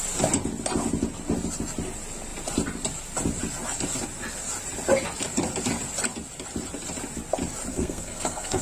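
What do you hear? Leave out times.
A wooden spatula stirs flour into sizzling melted butter in a metal saucepan while a roux is being made.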